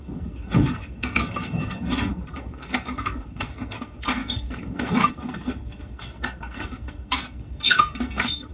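Irregular small clicks, taps and scrapes of hands working the metal cap and top screw back onto a gumball machine's glass globe.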